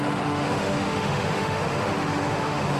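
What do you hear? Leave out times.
Steady jet noise from a formation of six Kawasaki T-4 twin-turbofan jets flying past overhead: a continuous rushing drone with a few faint held tones in it.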